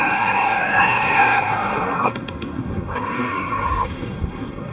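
Two cats, a long-haired tabby and a ginger cat, caterwauling at each other in a face-off: long, wavering threat yowls that slide down in pitch. One runs for over two seconds, another comes about three seconds in, and a new one starts near the end.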